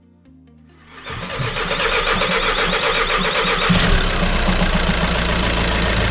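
A Volkswagen 2.0 TDI CFFB four-cylinder common-rail diesel starting for the first time after its fuel injectors were replaced. The starter cranks about a second in, the engine catches around three and a half seconds in with a brief rise in speed, then settles to a steady idle.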